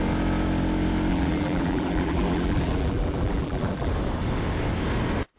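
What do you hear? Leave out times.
Vehicle engine running on the move, with heavy wind rumble on the microphone.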